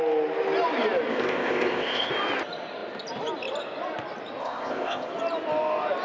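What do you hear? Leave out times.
Live game sound: a basketball dribbled on the hardwood court, among the voices and calls of players and crowd in the arena.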